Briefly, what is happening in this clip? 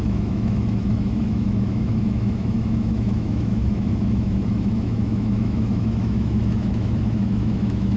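Steady low drone heard inside the cabin of a Boeing 777-300ER with its GE90 engines running, even in level throughout.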